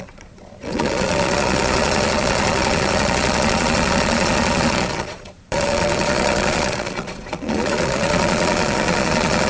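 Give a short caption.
Electric sewing machine running in long stretches.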